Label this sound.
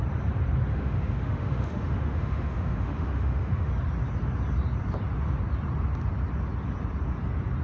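outdoor ambience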